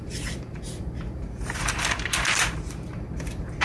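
Felt-tip marker drawing on chart paper: a run of short scratchy strokes, the loudest about two and a half seconds in and another just before the end.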